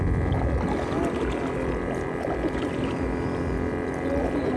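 Water lapping and sloshing against a small inflatable boat, with a low rumble underneath.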